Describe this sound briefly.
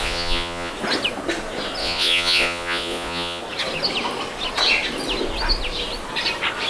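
Farmyard ambience: small birds chirping constantly, with chickens clucking and calling now and then, including a couple of longer drawn-out calls later on.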